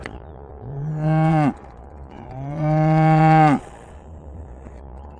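Scottish Highland cow lowing three times in a row, each low moo longer than the last and the third the loudest: a mother's calls to her newborn calf.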